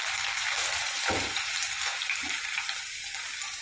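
Julienned ginger and cumin seeds sizzling in hot oil in a kadai, a steady crackling hiss that slowly fades, with a wooden spatula stirring through them.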